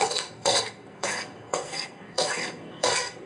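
A metal spatula scraping and knocking against a metal pan about seven times, roughly twice a second, clearing the last of a cooked spinach and potato dish into a steel bowl; the strokes stop about three seconds in.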